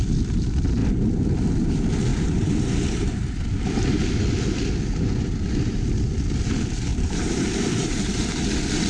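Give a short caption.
Wind buffeting a GoPro's microphone as a snowboarder rides downhill at speed: a steady, loud low rumble.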